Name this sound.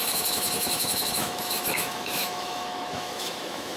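metal scraping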